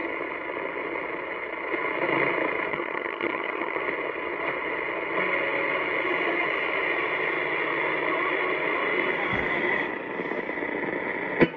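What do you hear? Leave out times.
Static and hiss from a 1938 Philco Model 38-12 vacuum-tube AM radio's speaker as its dial is tuned across the band between stations.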